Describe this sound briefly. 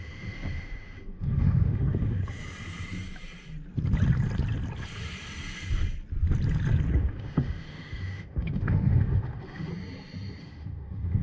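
Scuba diver breathing through a regulator underwater: a hissing inhale.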